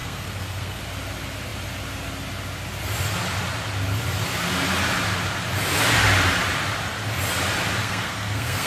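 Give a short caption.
The turbocharged 350 cu in LM1 V8 of a 1981 Chevrolet Camaro Yenko Turbo Z idles through its dual exhaust and is revved in short blips, in three groups.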